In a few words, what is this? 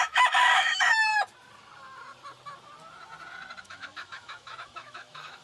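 chicken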